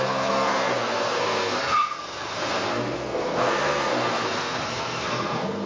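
Dodge 1500 pickup with exhaust stacks revved hard twice, the engine pitch rising and falling each time, with a brief sharp chirp as the first rev drops off. The revving is the truck being run to smoke its clutch.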